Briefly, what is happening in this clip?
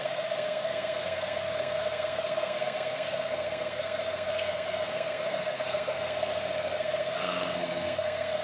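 Steady fan noise with a constant hum from the cooling fan of a switched-on Everlast 210EXT TIG welder.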